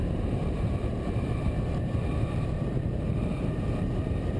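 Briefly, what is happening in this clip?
Honda NC700X's 670 cc parallel-twin engine running steadily under way, mixed with the rush of wind and road noise on the bike-mounted cameras.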